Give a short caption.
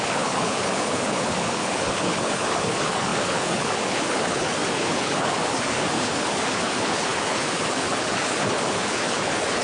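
Fast-flowing river water rushing and churning around a person's feet, a loud, steady rush.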